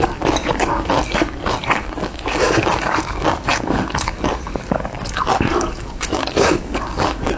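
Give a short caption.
Close-up mouth eating sounds: a person slurping in and chewing spicy noodle-like strips, with many short wet smacks and bites.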